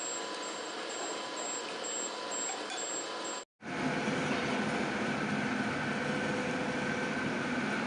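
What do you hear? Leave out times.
Steady factory machinery noise in an AAC block plant's cutting section.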